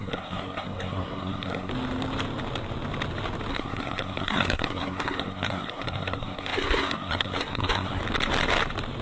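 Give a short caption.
Vehicle driving noise picked up by a dashcam: steady engine and road rumble with wind on the microphone, loud and dense, with a few brief louder rushes of noise along the way.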